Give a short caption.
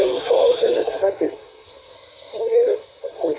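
A voice broadcast on NOAA Weather Radio, reading out a weather warning through a Midland weather alert radio's small speaker. It sounds thin and narrow, over a steady radio hiss.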